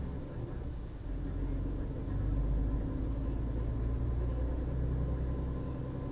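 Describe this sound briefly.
Low, steady engine and road rumble from a moving vehicle on a wet road, heard from inside the cab.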